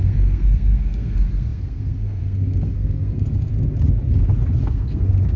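Low, steady rumble of a car driving slowly over sand, its engine and tyres heard from inside the cabin.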